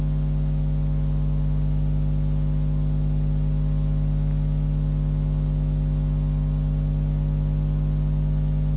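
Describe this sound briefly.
Steady electrical mains hum with no other sound, unchanging throughout.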